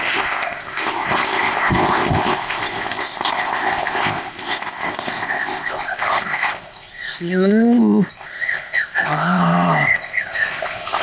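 Hands splashing and squelching through shallow muddy water and water hyacinth stems while groping for catfish, with irregular small splashes and clicks. About seven seconds in, three drawn-out calls rise and fall, each lasting about a second.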